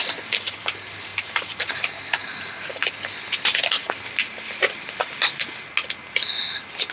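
Folded printer paper being handled and creased, giving a run of irregular crisp clicks and crackles.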